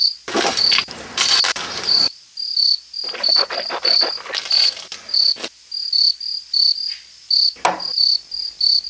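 Crickets chirping in a steady, quick series of short high chirps, two to three a second. Two longer stretches of noise come in the first half, and a single sharp knock is heard near the end.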